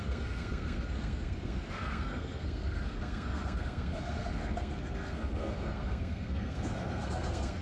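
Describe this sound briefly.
Freight cars of a Norfolk Southern manifest train (tank cars, covered hoppers and boxcars) rolling past at street level.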